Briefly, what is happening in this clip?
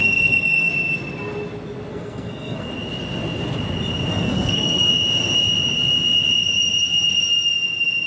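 Double-stack intermodal freight train's well cars rolling past at trackside, the wheels rumbling and clattering on the rails.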